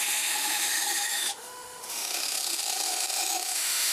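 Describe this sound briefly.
Black walnut bowl turning on a wood lathe. A gouge cuts the wood with a steady loud scraping hiss.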